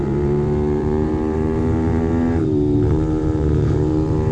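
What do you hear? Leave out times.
Apollo RFZ 125cc pit bike's single-cylinder four-stroke engine running hard under throttle while riding, its pitch dipping briefly and climbing again several times as the gears change.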